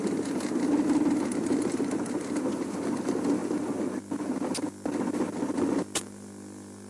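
Engine of an open safari game-drive vehicle running as it drives over rough bush track. Two sharp clicks come in the second half, and the engine drops quieter for a moment near the end.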